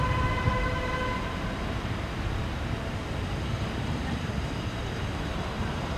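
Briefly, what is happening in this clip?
Steady low rumble of distant city traffic.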